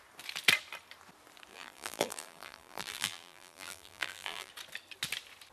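Footsteps crunching over dry twigs and pine needles, a series of irregular sharp snaps and crunches.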